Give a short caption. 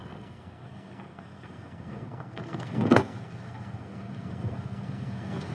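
Sailing catamaran under way and motor sailing: wind and water noise over the steady low hum of the auxiliary engine.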